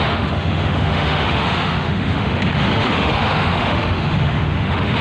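Wind buffeting the microphone over sea water washing against a stone seawall, swelling and easing every second or two, with a low steady hum underneath.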